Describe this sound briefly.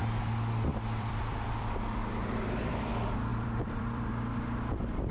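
Car engine and exhaust droning steadily at cruising speed, heard from inside the car with the side window down, with tyre and wind noise.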